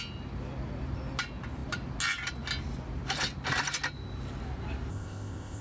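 Metal knocks and clinks from an improvised iron leg-extension machine being adjusted: a handful of separate impacts, the last two close together. A steady low hum of traffic runs underneath.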